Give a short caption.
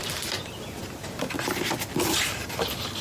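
Cardstock being handled on a craft mat: faint rustles of paper sliding and light taps as the pieces are picked up and stacked.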